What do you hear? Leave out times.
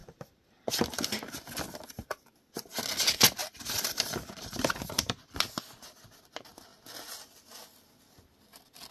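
Cardboard box and paper packing being handled.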